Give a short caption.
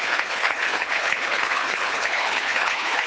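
An audience applauding at length, many hands clapping together without a break.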